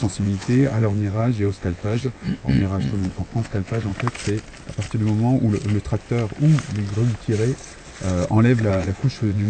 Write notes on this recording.
Mr Laurent DOMERGUE, conservateur au Parc Régional des Ballons des Vosges, présente le plan du martelage des parcelles 46 & 47 de la Réserve Naturelle du Grand Ventron.